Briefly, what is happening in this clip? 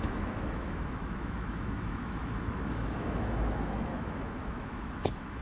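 Steady rush of road traffic passing on a nearby main road, swelling as vehicles go by.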